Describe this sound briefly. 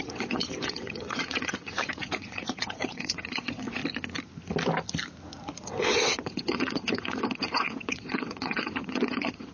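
Close-miked eating sounds: wet chewing and lip smacking of chewy rice cakes and chicken in spicy tteokbokki sauce, as a dense run of small sticky clicks.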